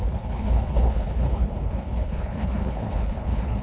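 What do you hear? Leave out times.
Steady low rumble of a car's engine and tyres, heard inside the cabin while driving.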